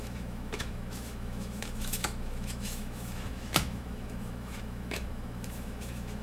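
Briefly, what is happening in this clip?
Baseball trading cards flipped through by hand one at a time: faint, irregular soft clicks and slides of card against card, over a steady low hum.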